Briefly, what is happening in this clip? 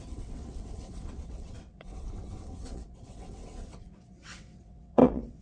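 Steel back of an Oxhead drawknife rubbed back and forth on a wet 1,000-grit whetstone, a steady gritty scraping as the back is flattened and polished.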